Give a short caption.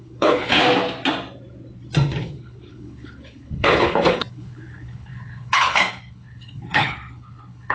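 Steel pots, bowls and glass tumblers clattering and clinking as washed dishes are put away onto a wire dish rack, in about seven separate bursts, a few ringing briefly. A steady low hum runs underneath.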